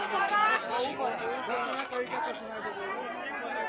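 Crowd of spectators chattering, several men's voices talking over one another.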